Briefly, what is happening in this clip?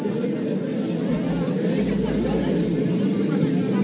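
Beach arena crowd from the match broadcast: a steady babble of many spectators' voices.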